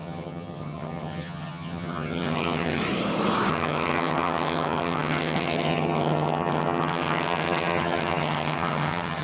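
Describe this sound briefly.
Saab JAS 39 Gripen C's single Volvo RM12 turbofan running at taxi power, a steady jet hiss with a faint whine.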